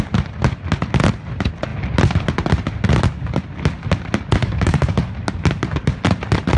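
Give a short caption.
Fireworks display.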